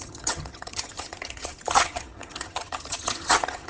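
Gold foil trading-card pack wrapper crinkling in irregular crackles as it is handled and torn open, with a few sharper crackles scattered through.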